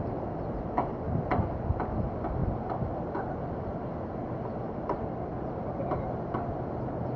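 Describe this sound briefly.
Spinning reel being cranked to retrieve a lure: a steady whirring with scattered light clicks.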